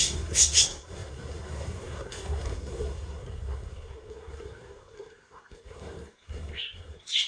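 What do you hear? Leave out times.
Pet budgerigars chattering and squawking in repeated bursts of high-pitched sound, with short gaps between.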